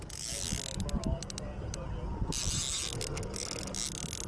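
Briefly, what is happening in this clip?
Fishing reel ratcheting in spurts as a hooked striped bass pulls against the line.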